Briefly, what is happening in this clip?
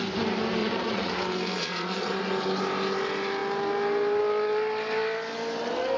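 Ford Cosworth DFV 3-litre V8 engines of historic John Player Special Lotus Formula 1 cars running at racing speed on track. The engine note climbs through the gears in quick rising sweeps and drops sharply on downshifts and lifts off the throttle as the cars pass.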